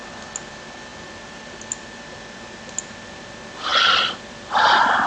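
Three faint computer mouse clicks about a second apart, then two short breathy rushes of noise into a headset microphone, the second one longer.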